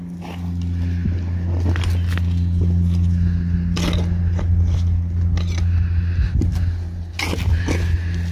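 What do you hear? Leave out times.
Rock samples being handled in gloved hands.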